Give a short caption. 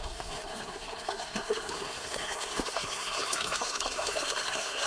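Water pouring from a bamboo spout into a stone hand-washing basin (temizuya), a steady splashing flow.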